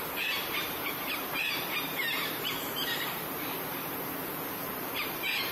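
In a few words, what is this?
birds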